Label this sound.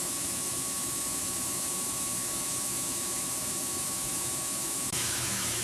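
CNC mill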